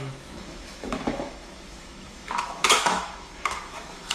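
Plastic food containers and their lids being handled on a tabletop: a few short knocks and clatters, the loudest about three seconds in.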